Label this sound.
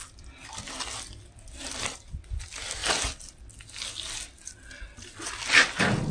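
soil mix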